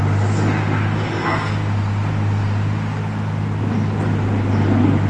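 A steady low hum, as from a motor or electrical appliance, runs unchanged throughout. Above it are faint small handling noises from hands working a greased O-ring onto a metal rod.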